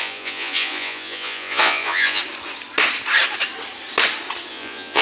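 Four sharp chopping strikes about a second apart, a blade cutting into coconuts.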